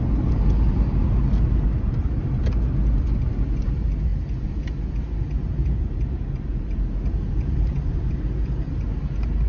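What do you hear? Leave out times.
Steady low rumble of a car driving on a road, heard from inside the cabin.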